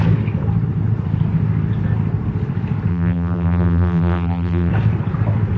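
Small sea waves splashing and lapping over a steady low engine hum.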